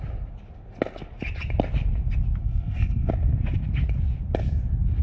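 Pickleball rally: sharp pops of paddles hitting the plastic ball, irregular and roughly once a second, over players' footsteps and a low rumble.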